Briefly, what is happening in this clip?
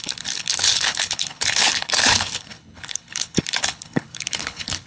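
A foil trading-card pack being torn open and its wrapper crinkled.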